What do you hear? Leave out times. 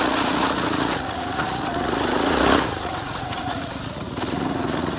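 Single-cylinder four-stroke ATV engine running on a dirt trail, its pitch rising and falling with the throttle, with a few knocks from the machine jolting over rough ground.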